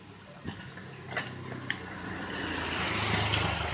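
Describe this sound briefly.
A motor vehicle passing by.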